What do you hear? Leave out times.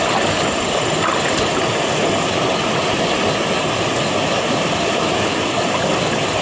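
Shallow stream water running steadily.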